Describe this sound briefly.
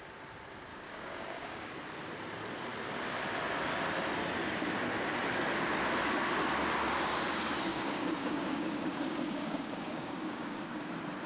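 City street traffic: a steady hum with several vehicles passing close by, swelling and fading.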